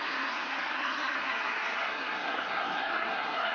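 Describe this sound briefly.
Garden tractor with a front-mounted snowblower running steadily under load, its engine and blower throwing snow out of the chute.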